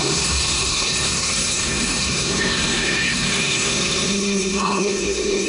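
Fanuc Robodrill CNC mill taking a light high-speed cut in a metal block: a steady spindle and cutting tone, with a strong hiss over the first second or so.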